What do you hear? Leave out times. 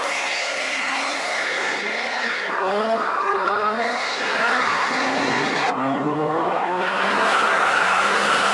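Mazda MX-5's four-cylinder engine revving up and dropping back over and over while the car is drifted, with tyres squealing.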